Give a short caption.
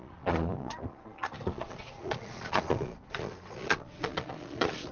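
A VW T6 front seat knocking and clunking as it is manoeuvred through the cab door and set down onto its base.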